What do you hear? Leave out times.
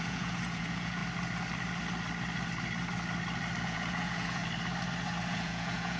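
Heavy-equipment diesel engine running steadily, its pitch dipping a few times.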